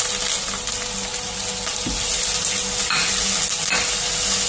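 Chopped onion sizzling in hot oil in a nonstick pot while being stirred with a silicone spatula: a steady frying hiss with scattered crackles, and two sharper clicks about three and four seconds in.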